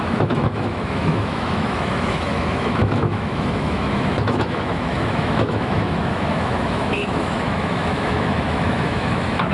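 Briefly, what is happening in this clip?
Heavy demolition machinery at work: an excavator's engine running steadily under frequent irregular knocks and clatter of rubble being broken and moved.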